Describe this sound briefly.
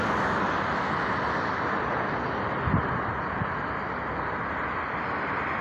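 Highway traffic.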